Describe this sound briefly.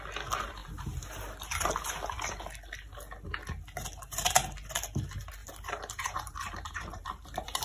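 Chocolate Labrador chewing and biting into a raw cabbage leaf, with irregular wet crunches.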